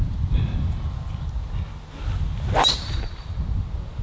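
A golf driver striking a ball off the tee: one sharp metallic crack with a short, high ringing ping, about three seconds in.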